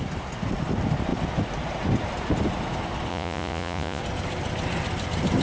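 Air-cooled flat-four engines of classic Volkswagen Beetles running as the cars roll slowly past close by, a steady low rumble.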